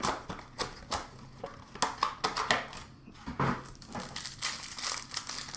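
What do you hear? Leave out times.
A trading card box and its wrapped packs being opened by hand: cardboard handled, pack wrappers torn and crinkled in irregular bursts.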